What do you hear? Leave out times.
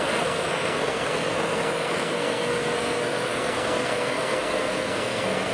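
Claas Xerion 4000 tractor's engine running steadily as it pushes chopped maize silage up the clamp with its front blade, with a steady whine over the engine note.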